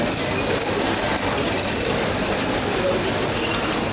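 Wire shopping trolley rolling and rattling over a shop floor, in the steady hubbub of a busy store.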